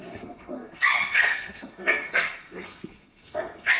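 Dog barking: a string of short, high barks starting about a second in, coming in bunches.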